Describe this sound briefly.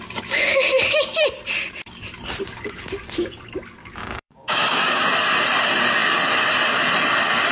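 A few short wavering pitched calls and knocks.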